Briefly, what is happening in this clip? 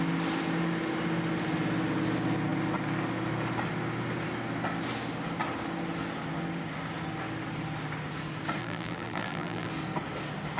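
A Class 55 Deltic diesel locomotive's twin Napier Deltic two-stroke engines drone under load as it pulls a passenger train away.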